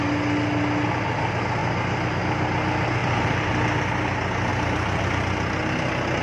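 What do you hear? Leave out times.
Mahindra 4025 4WD tractor's diesel engine running steadily as the tractor is driven slowly.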